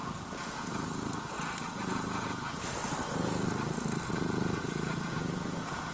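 Domestic cat purring close to the microphone, a low steady rumble that grows a little louder past the middle.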